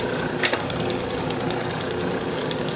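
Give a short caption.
Wood lathe running with a steady low hum while a hand-held turning tool cuts a spinning redwood handle blank.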